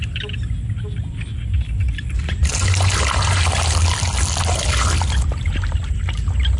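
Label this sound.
pouring water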